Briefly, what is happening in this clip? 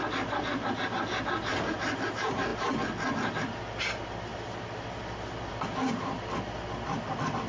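Steel hand file rasping along the edge of an oak board in rapid back-and-forth strokes, shaping the wood.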